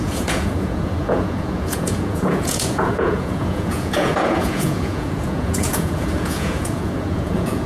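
Gloved hands handling a small plastic ball shell on a silicone mat: scattered light clicks and taps with brief glove rustles, the loudest rustle about halfway through.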